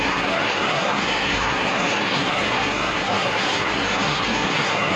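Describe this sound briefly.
Paver block machinery running: a concrete pan mixer and a vibrating table give a loud, dense, steady rattle over a low hum.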